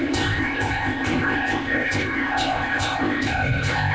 Beitou - Taiwanese Opera
Taiwanese Opera, Sony PCM D50 + Soundman OKM II